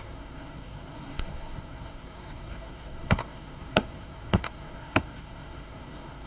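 Computer mouse and keyboard clicks: about seven short, sharp clicks at irregular intervals, two of them in quick succession about four and a half seconds in, over faint room hiss.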